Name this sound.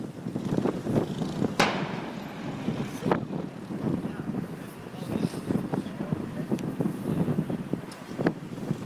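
naval gun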